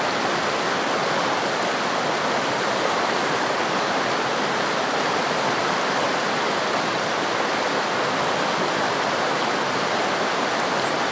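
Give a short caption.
Rushing water of a fast, rocky mountain stream running over boulders: a steady, even rush that does not change.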